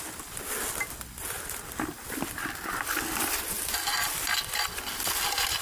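Irregular crackling and rustling of leaves and twigs on the forest floor, with a steady low rumble underneath.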